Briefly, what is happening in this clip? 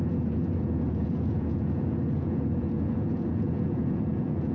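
Steady jet-engine and airflow noise inside an airliner's cabin in flight: a constant low drone with faint steady tones and no change over the whole stretch.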